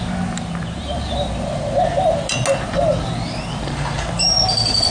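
Outdoor ambience with birds calling, including a short high chirp a little before four and a half seconds in. A pair of sharp clicks comes just before two and a half seconds in.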